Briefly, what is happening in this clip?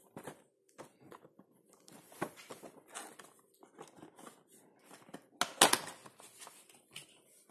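A cardboard Funko Pop window box being handled and opened by hand: scattered taps, scrapes and rustles of cardboard.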